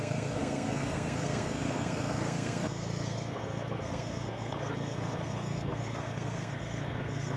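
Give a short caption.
Motorcycle engine pulling a tuk-tuk carriage, heard from the carriage.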